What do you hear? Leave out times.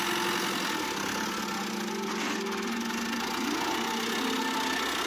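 Farm tractor's diesel engine working under load while dragging a rear scraper blade through the soil.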